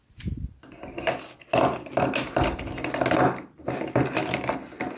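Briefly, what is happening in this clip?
Plastic pens and highlighters being handled and dropped into a frosted plastic pen cup: several bursts of clatter and knocking.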